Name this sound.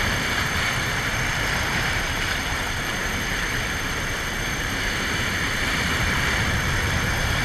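surf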